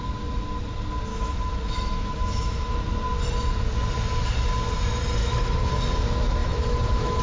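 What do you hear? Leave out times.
EH500 electric locomotive hauling a container freight train as it approaches.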